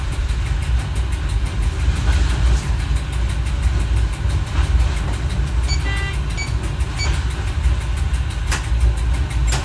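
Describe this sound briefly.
Y1 diesel railcar running slowly along the track, its engine and wheels making a steady low rumble inside the driver's cab, with occasional clicks from the wheels over the rails.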